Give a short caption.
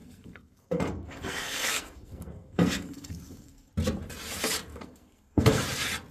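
Shovels scraping and knocking across the metal bed of a pickup truck as animal manure is shoveled off it onto a field, in many irregular strokes.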